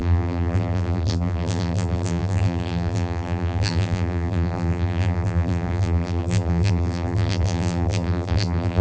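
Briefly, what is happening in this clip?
Cats and kittens eating dry kibble from a plate: a continuous patter of small, wet-sounding crunches and clicks of chewing, over a steady low hum.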